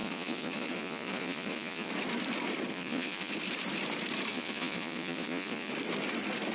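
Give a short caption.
Motorcycle engine running under way with heavy wind noise on the microphone.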